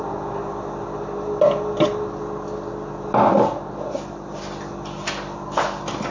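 A seasoning shaker handled in the kitchen: a couple of light clicks, then a sharp knock about halfway through as it is set down on the wooden worktop, followed by a few small taps, over a faint steady hum.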